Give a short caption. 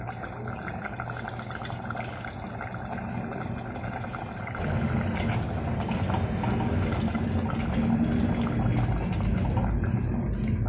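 Thin curry gravy simmering and bubbling in a steel pot on a gas burner.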